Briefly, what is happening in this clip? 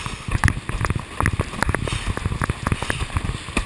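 Windsurf board planing over choppy water, its hull slapping the chop in irregular sharp smacks over a low rumble of wind and water.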